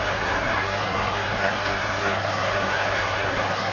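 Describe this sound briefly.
Fire engine's engine running at the fire, a loud, steady drone that does not change throughout.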